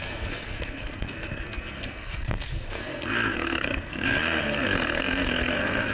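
Motocross bike engine heard from the rider's helmet camera, revving up and down repeatedly as he rides the track, over a rush of wind and track noise. A sharp knock sounds about two seconds in.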